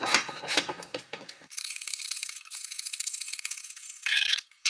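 Hacksaw strokes cutting through a carbon bicycle crank arm, rasping back and forth about twice a second. About one and a half seconds in, the sawing drops away to a faint hiss, and two short rasps come near the end.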